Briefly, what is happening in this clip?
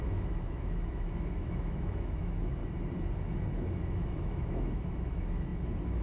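Toronto subway train running through a tunnel, heard from inside the car: a steady, loud rumble of wheels on rail and traction motors, with a faint steady whine.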